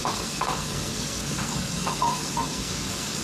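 Sliced onions frying in butter and olive oil in a skillet with a steady sizzle, while a utensil scrapes and clinks against the pan about seven times as they are stirred and tossed.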